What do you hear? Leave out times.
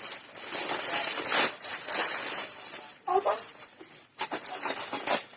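Wrapping paper and plastic packaging rustling and crinkling as a gift is unwrapped, with three sharper crackles.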